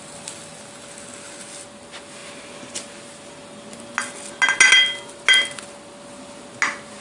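Glass dessert bowls clinking against each other and against glass, a few sharp knocks with a brief glassy ring, the loudest cluster about four and a half seconds in. A faint steady hum runs underneath.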